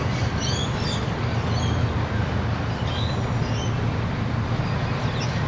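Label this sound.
lorikeet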